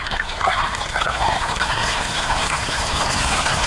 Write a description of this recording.
Ambient recording of Coler Creek fades to hydrophone recording at 45 seconds and then back to ambient at 1:15.